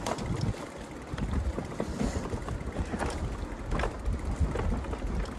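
Yamaha YPJ-TC electric-assist mountain bike going over a rough, rocky trail. There is a steady rumble of tyres and rattling, with a few sharp knocks.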